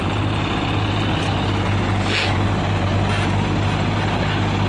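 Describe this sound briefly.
JCB 3DX backhoe loader's diesel engine running steadily while the backhoe digs soil.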